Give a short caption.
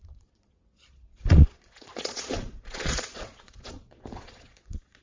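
Glossy slime mixed with beads and glitter being squished, pressed and stretched by hand: a string of irregular squishes of varying loudness.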